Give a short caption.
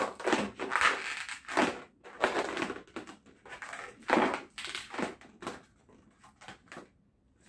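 Latex modelling balloons rubbing and squeaking in the hands as they are twisted and bent into shape, in irregular bursts with short pauses.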